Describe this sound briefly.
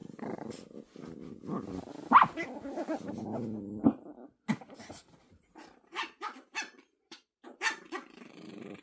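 Poodles growling at each other over a ball, in low rumbling spells broken by sharp single barks.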